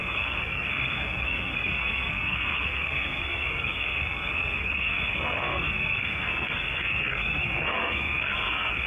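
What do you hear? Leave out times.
Steady, high hiss from a nest-box camera's audio feed.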